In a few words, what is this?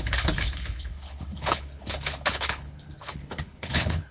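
cat claws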